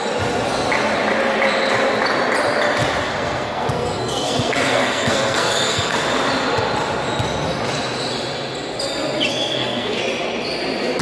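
Volleyballs being struck and bouncing on an indoor court floor during a drill: a string of sharp, irregular impacts over a steady hall background, the loudest near the end.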